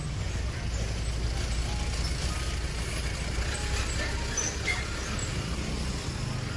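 A road vehicle's engine running with steady road noise, mostly a low rumble.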